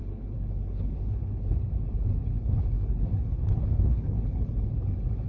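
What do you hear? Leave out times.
Toyota HiAce minibus with its diesel engine under way, heard from inside the cabin.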